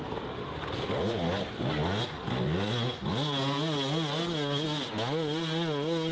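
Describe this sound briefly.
Husqvarna hard enduro dirt bike engine revving hard under the rider's throttle.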